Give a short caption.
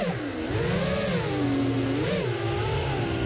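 Six-inch FPV freestyle quadcopter's four brushless motors (Konasty 1739KV on 6S, Azure 6145 props) buzzing, their pitch swinging up and down with the throttle.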